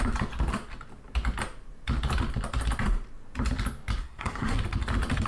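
Typing on a computer keyboard: quick runs of keystrokes with a few brief pauses.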